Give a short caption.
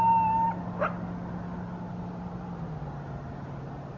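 Coyote calls: scattered short yips.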